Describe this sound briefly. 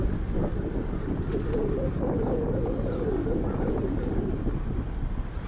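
Wind buffeting an outside camera microphone over the low running of a vehicle's engine as it pulls away from a stop and drives slowly.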